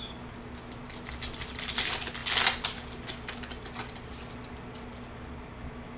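Hands opening a box of basketball trading cards and handling its contents: a run of clicks and crinkling rustles of cardboard and cards, loudest two to three seconds in, then a few lighter clicks.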